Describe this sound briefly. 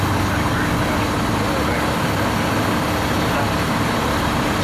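Fire apparatus engine and pump running steadily, with a continuous hiss, while water is put on a burning car.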